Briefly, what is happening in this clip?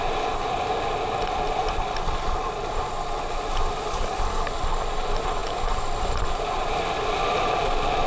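Motorcycle engine running steadily at riding speed, heard from the rider's seat, with wind buffeting the camera microphone.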